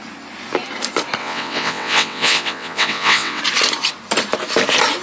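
Ration packets and plastic wrappers being handled: a steady run of crinkling and rustling with many small sharp clicks and taps.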